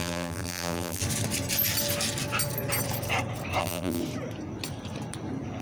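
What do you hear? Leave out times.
A Labrador dog making short whining sounds, mixed with many short clicks and scuffs as it moves about.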